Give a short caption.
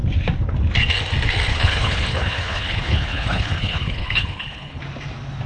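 Handheld angle grinder cutting ceramic tile.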